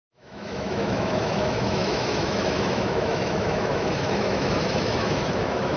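Radio-controlled cement mixer truck model running: a steady mechanical hum over the even background noise of a busy exhibition hall. The sound fades in about half a second in.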